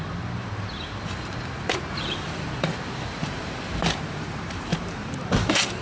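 Several sharp clicks and knocks from a clear plastic food box being handled on concrete pavement. The loudest come about three and a half seconds in and near the end, where a low knock and a quick cluster of clicks sound as the box is pushed along and set down.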